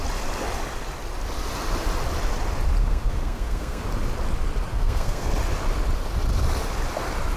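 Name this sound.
waves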